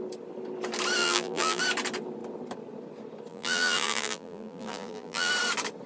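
Cordless drill driving short coated screws through steel flashing into an aluminum frame: four short bursts of the motor's whir, one per screw, with pauses between.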